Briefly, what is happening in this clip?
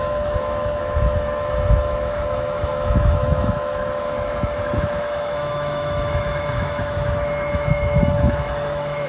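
The electric hydraulic pump motor of a JLG 10RS electric scissor lift whines steadily as the platform is raised.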